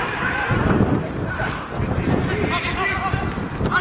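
Players shouting calls to each other on a football pitch: short, rising and falling shouted voices without clear words, with a low rumble about a second in.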